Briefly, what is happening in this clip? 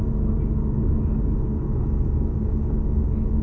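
A vehicle driving at a steady speed: a constant engine drone over low road rumble, unchanging throughout.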